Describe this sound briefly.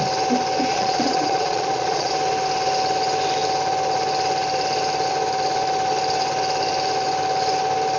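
Cine film projector running: a steady mechanical whirr and clatter with a constant high whine.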